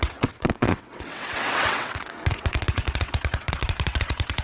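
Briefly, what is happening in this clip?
Fireworks display at full pace: dense, rapid crackling and popping over a steady hiss from fountains and crackling star effects.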